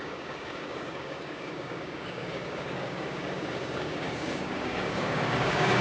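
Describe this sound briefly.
Metra bilevel commuter train passing close by.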